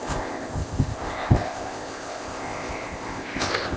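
Wind buffeting the microphone: a low, uneven rumble over a faint steady outdoor hiss, with a couple of soft thumps about a second in.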